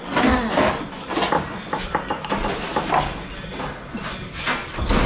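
Kitchen clatter around glass canning jars being filled with fish: chopsticks stirring and tapping inside the jars, and jars handled on the counter, with many short knocks and clicks and one loud knock about five seconds in.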